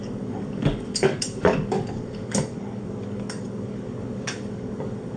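Clicks and clacks of a hard plastic elliptical pedal and its screws being handled and knocked against the crank arm as the pedal is fitted. There are about ten separate sharp clicks, several in quick succession between a half and two and a half seconds in, then a couple more spaced out.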